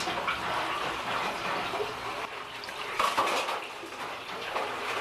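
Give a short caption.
Kitchen clatter of metal bowls and utensils, with several sharp clinks, over a steady rush of running water.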